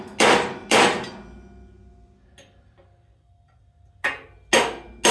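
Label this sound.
hammer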